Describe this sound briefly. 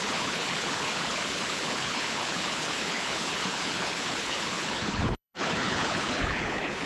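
A waterfall and the creek below it rushing steadily over rocks.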